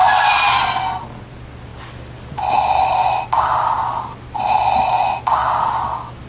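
A button click on a children's Star Wars sound book, then its small speaker plays a hissing mechanical breathing effect, Darth Vader's respirator: one long hiss, then two in-and-out breaths. A second button click comes near the end.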